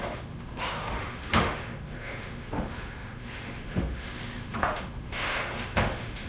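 About half a dozen dull thuds and scuffs, spaced irregularly, as feet and hands land on the gym floor during squat thrusts.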